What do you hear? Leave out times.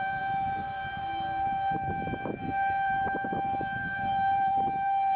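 Federal Signal 2001 tornado siren sounding a loud, steady, ear-piercing single tone during its weekly test.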